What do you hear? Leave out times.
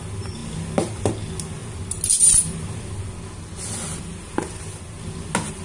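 Steel spoon clinking and scraping against a plastic box while chicken pieces are turned in flour: scattered single clinks.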